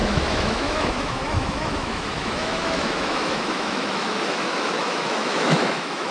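Small waves lapping and breaking on a sandy shoreline, with wind buffeting the microphone; the wind rumble drops away about two-thirds of the way through. A single brief knock near the end.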